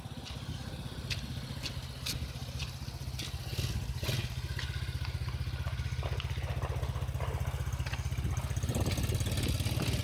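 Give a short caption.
Engine of a Tao Tao 125cc ATV, a small single-cylinder four-stroke, running steadily at low revs, with a few scattered clicks and knocks over it.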